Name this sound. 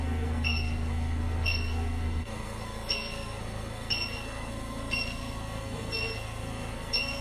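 car alarm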